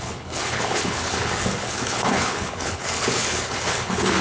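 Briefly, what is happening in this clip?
Norfolk terriers tearing and chewing open cardboard boxes: steady rustling and scraping of cardboard.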